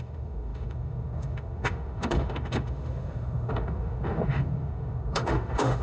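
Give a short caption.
Split rear tailgate of a Toyota 80-series Land Cruiser being opened.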